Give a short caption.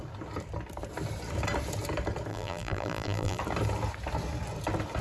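Hand-cranked metal meat grinder churning frozen ice cream bars through its auger and perforated plate: a steady grinding noise full of small crackles and clicks.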